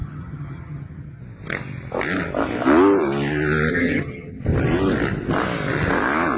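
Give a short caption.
Motocross dirt bikes racing, their engines revving up and easing off again and again, loud and close.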